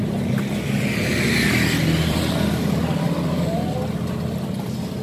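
A motor vehicle passing close by: a low engine hum with tyre and road noise that swells to a peak about two seconds in, then fades away.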